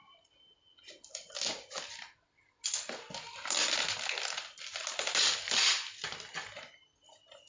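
Plastic and tissue wrapping crinkling and rustling as a small cardboard box is unwrapped by hand. It comes in irregular handling bursts and is loudest from about two and a half to five and a half seconds in.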